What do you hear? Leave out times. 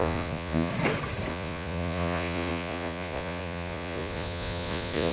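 Concrete mixer truck running as it discharges a load: the diesel engine and turning drum run steadily while concrete slides down the steel chute.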